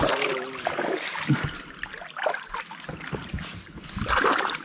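Water splashing beside a plastic kayak as a just-released traíra (wolf fish) thrashes away at the surface, then water lapping at the hull with scattered light knocks and another short splash about four seconds in.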